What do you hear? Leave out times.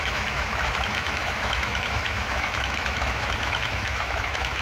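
Model railway hopper wagons, heavy metal ones, rolling along the track under load: a steady low hum with quick, irregular clicking of the wheels over the rails and rail joints.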